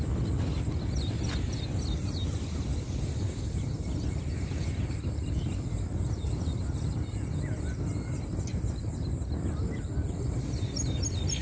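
Steady low wind rumble on the microphone in open fields, with small birds chirping faintly; about two-thirds of the way in, a quick run of repeated high chirps. The sound cuts out briefly just after the start.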